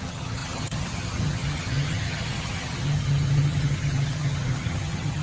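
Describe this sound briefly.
Road traffic on a wet road.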